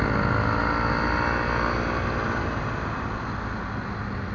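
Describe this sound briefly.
Motor-scooter ride in city traffic: steady engine and road noise.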